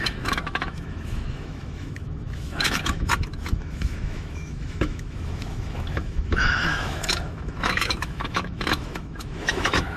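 Irregular metallic clinks, rattles and scrapes of a wrench and metal fittings being worked on a gas service riser pipe, over a low steady rumble.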